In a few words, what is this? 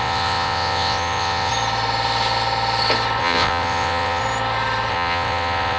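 truck crane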